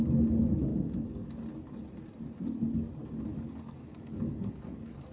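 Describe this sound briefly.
Heavy rain falling steadily in a severe thunderstorm.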